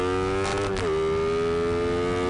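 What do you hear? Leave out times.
Yamaha MX King single-cylinder four-stroke engine, bored up to about 170 cc, at full throttle on a top-speed run.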